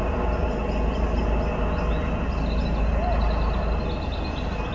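Steady outdoor background noise with a low rumble of wind on the microphone and faint, repeated bird chirps; no blast is heard.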